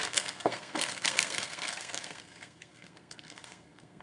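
Plastic bag of fresh spinach crinkling as a hand reaches in and pulls out leaves. Dense crackling at first, thinning to a few faint crinkles over the second half.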